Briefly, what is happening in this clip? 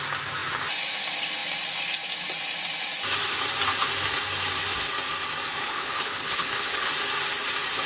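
Thin beef slices, later joined by sliced eggplant, frying in oil in a nonstick frying pan: a steady sizzle.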